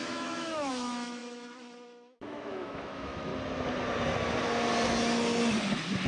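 Race car engines on a hill-climb course. First an open sports prototype's engine falls in pitch and fades as it runs through a bend. Then, after a cut, a second car's engine approaches on a steady high note, drops in pitch as it passes, and turns rough and crackly as it goes away.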